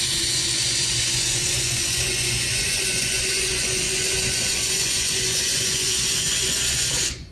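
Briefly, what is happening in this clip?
BRIO 33930 Sky Train battery-operated locomotive, a four-wheel-drive toy engine, with its small electric motor and gearbox running steadily as it pulls nine loaded container cars up a ramp on wooden track.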